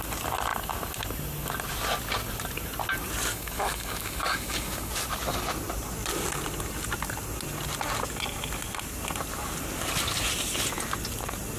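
King crab shell cracking and snapping as hands pry the top shell off the body and pull the meat apart: scattered sharp clicks and cracks at an uneven pace, the loudest about eight and a half seconds in.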